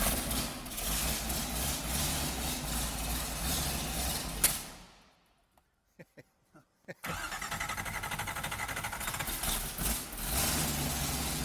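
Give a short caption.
383 stroker small-block Chevrolet V8 with a solid roller cam, started for the first time.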